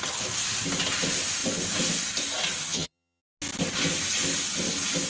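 Chicken in pineapple sauce sizzling and bubbling in a wok over a gas flame as a ladle stirs it, the sauce just thickened with cornflour. The sound drops out completely for about half a second a little past halfway.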